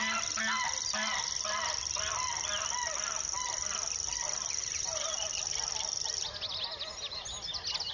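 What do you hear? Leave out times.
Geese honking in a run of repeated calls over a steady high insect buzz.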